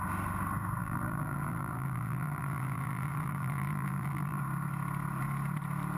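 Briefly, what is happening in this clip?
Motorcycle engine heard from a camera mounted on the bike while riding, its note rising and falling several times with the throttle through the bends, over a steady rush of wind and road noise.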